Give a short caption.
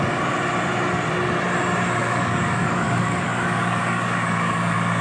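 Swaraj 744 FE tractor's three-cylinder diesel engine running steadily under load as it pulls a trolley loaded with soil through mud.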